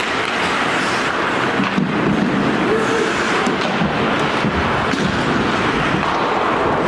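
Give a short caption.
Ice hockey play in an echoing indoor rink: skates scraping the ice and occasional stick clacks, blended into a dense, steady wash of noise.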